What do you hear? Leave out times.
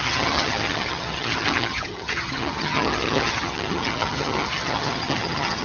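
Steady rush of waves and wind at the shore, with a low steady hum underneath and faint voices of people in the background.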